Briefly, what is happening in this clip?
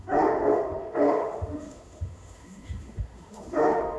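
A large dog, a Great Pyrenees, barking deep woofs.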